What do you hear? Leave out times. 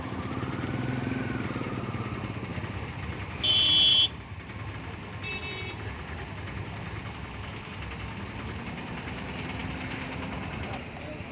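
Steady hum of held-up road traffic with engines idling.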